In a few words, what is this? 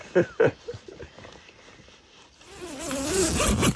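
zipper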